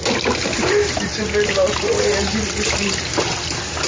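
Water trickling from a kitchen faucet into a stainless-steel sink, with small clicks and splashes.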